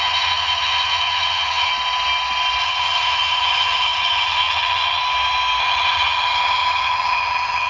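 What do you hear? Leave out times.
Sound decoder of an H0 model electric locomotive playing through its small speaker: a steady electric hum.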